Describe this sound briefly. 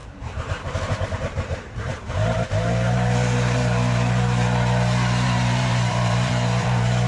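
Gas-powered backpack leaf blower running at high throttle with a steady engine drone. Its note drops away and comes back several times as the throttle is eased off and opened again.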